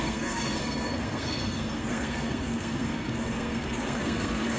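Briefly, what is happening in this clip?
Avanti West Coast Class 390 Pendolino electric train 390044 rolling slowly through a station.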